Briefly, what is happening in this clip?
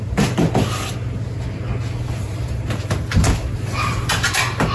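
Scattered light taps and knocks on a hardwood floor, from a small puppy moving about beside a bridge of foam pool noodles while hands shift the noodles.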